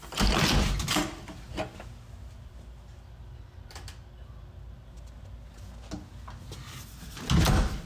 Sound effects > Objects / House appliances
House Front Door & Locks
Front door of a house being unlocked and opened from inside, and then shut and locked again.
front-door, household